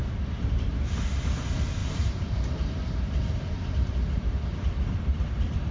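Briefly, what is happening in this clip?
Inside a moving Bombardier Multilevel passenger railcar: the steady low rumble of the train running on the rails.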